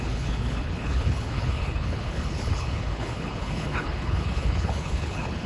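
City street noise: a steady low rumble of traffic.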